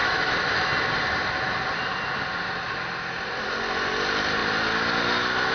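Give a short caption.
KTM RC390's single-cylinder engine pulling under acceleration.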